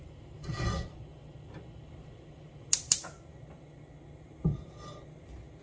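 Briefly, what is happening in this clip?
A frying pan handled on a gas stove's metal grate.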